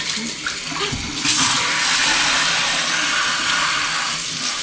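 Kitchen faucet running into the sink over a child's hands, the flow getting much stronger about one and a half seconds in and then rushing steadily. A low thump and a few light knocks come just before.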